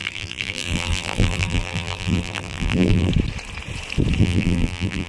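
Chopped onion going into hot oil and chilli in a kadai, sizzling steadily with many small pops and crackles. There are a few dull low knocks around the middle.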